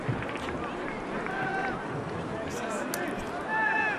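Open-air football pitch sound with no crowd: a steady outdoor hiss with faint voices calling from the field, and a couple of dull knocks near the start.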